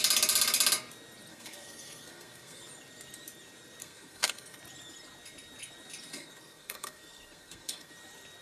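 Power drill run in one short burst of about a second with a fast rattle, followed by a few light clicks and taps.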